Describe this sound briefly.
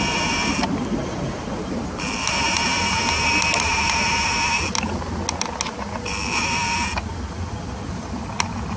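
Nikon Coolpix P900's lens zoom motor whining in stretches.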